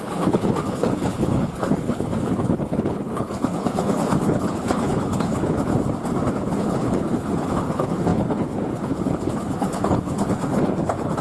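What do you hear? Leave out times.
A train hauled by two GWR steam locomotives, a 7800 Class Manor and a 9351 Mogul, heard from an open carriage window at speed. The coach wheels clatter over rail joints under the steady rush of the moving train.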